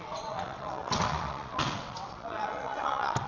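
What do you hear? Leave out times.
Indoor volleyball rally with a string of sharp smacks as hands strike the ball and the ball hits the hardwood floor.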